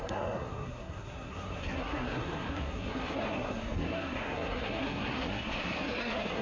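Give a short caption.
Airplane passing overhead.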